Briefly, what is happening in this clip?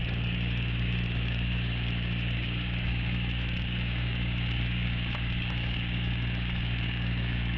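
Kubota ZL2002DT diesel tractor running steadily under load as it pulls a rotary tiller through a flooded rice paddy.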